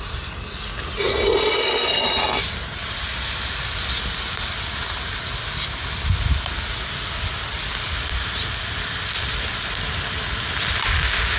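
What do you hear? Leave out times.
Steady sizzling hiss from a chicken baking on hot coarse salt in a clay pot over a wood fire.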